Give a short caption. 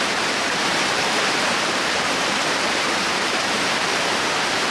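River rapids rushing over boulders: a continuous hiss of white water.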